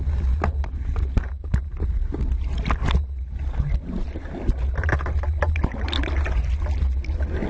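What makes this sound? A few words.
underwater water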